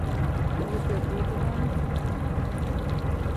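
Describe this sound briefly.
Steady low rumble aboard a small boat on open water, with water lapping and trickling at the hull.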